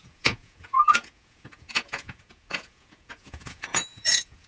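Irregular sharp metallic clicks and clinks of steel spanners being handled at a moped's rear wheel, about a dozen in all, the loudest a ringing clink near the end.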